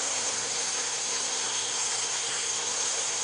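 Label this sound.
vacuum cleaner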